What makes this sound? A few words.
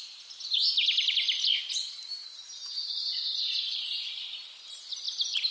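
songbird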